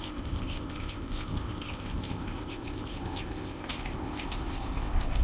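A motor on the boat running with a steady hum, with water sloshing against the hull. A low rumble of wind on the microphone grows near the end.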